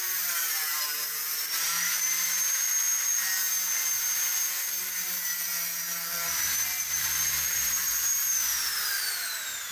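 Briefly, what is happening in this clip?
Handheld electric angle grinder switched on, spinning up to a high steady whine with grinding noise as it cuts.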